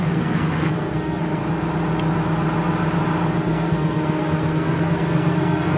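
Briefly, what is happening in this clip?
Range Rover engine running steadily as the vehicle drives through deep snow, heard from inside the cabin.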